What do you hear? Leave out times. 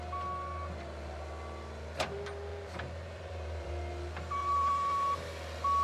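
Caterpillar 246C skid steer's diesel engine running steadily as the machine drives over rough ground, with its backup alarm beeping in several spells and about four sharp clanks from the machine.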